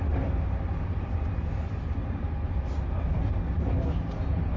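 Interior running noise of a Trenitalia ETR 104 electric multiple unit under way: a steady low rumble of the wheels on the rails.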